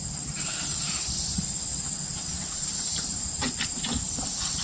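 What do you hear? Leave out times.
Steady high-pitched chirring of insects in the grass.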